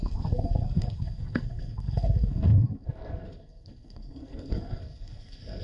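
Water rushing and gurgling, heard underwater as a freediver dives down, loudest a little over halfway through the first half, then settling to a quieter hiss with scattered faint clicks.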